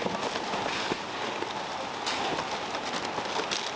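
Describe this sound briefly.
Plastic snack sachets rustling and crinkling as they are grabbed by hand from a pile and packed into paper boxes: a dense, continuous crackle, over a steady hum.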